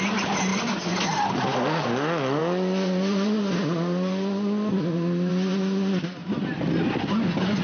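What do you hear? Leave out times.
Rally car engine at high revs through a corner. The pitch dips and climbs as the driver lifts off and gets back on the throttle.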